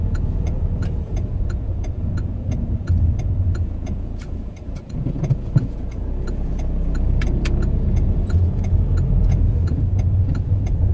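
Car engine and tyres rumbling, heard inside the cabin while driving slowly. Over it, the turn-signal indicator ticks steadily, about three clicks a second. The engine note dips and picks up again about halfway through.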